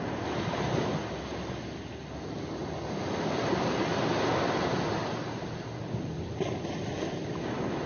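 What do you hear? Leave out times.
Small ocean waves breaking and washing up a pebbly beach.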